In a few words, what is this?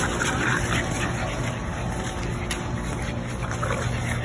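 dog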